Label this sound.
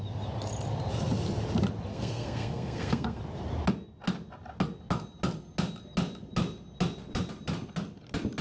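hammer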